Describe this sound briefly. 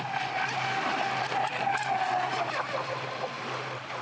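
Brushless electric RC boat motor, driven by an Eachine SS 200A ESC, whining as the boat runs across choppy water. The whine rises and falls in pitch with the throttle in three long surges, over a steady hiss of wind and waves.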